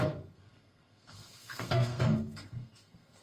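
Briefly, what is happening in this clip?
Plastic toilet seat and lid being handled and knocked against the ceramic bowl while the slipped-out hinge pin is pressed back into its mount: several separate clunks and rattles.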